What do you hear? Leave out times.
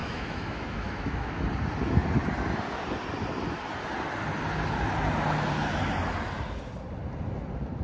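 Road traffic on a city street.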